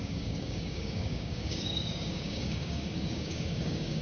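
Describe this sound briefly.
Outdoor background.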